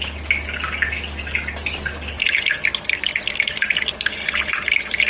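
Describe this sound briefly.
Aquarium air bubbler.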